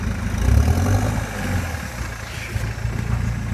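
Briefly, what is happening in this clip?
Nissan Hardbody pickup's engine running at low revs as the truck crawls through a deep sand rut.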